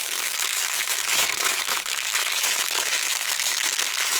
Sound effects > Objects / House appliances
OBJPack Cellophane2
Handling and crushing cellophane food packaging by hand in a small office.